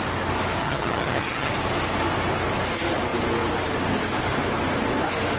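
Prison transport bus engine running steadily: a loud, even noise with a low hum underneath.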